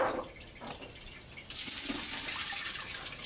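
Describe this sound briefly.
Water poured out of glass canning jars of sliced jalapeños through a plastic colander into a stainless steel stock pot.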